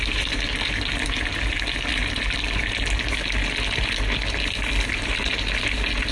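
A pot of pinakbet vegetable stew boiling on the stove: steady bubbling with many fine crackles.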